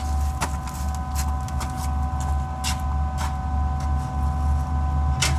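Scattered light clicks and knocks of tools and parts being handled, over a steady low hum with a faint, even whine.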